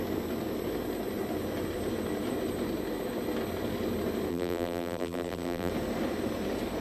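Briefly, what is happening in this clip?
Stephan UMSK 24 vertical cutter-mixer running steadily, its blades chopping and mixing surimi fish paste in the stainless steel bowl.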